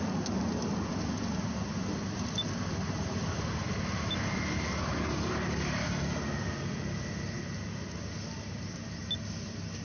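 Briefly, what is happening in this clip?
A road vehicle passing by.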